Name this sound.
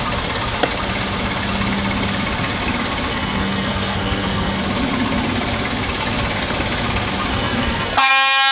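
locomotive horn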